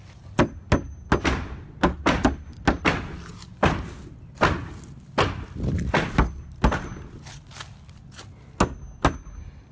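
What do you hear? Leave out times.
Claw hammer driving loose nails back into weathered wooden fence boards.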